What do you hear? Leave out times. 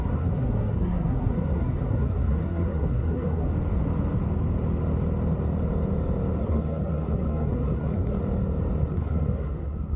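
Small single-cylinder engine of a 2024 Honda Navi mini-bike running steadily at cruising speed, heard from on board while riding, over an even rush of road and wind noise.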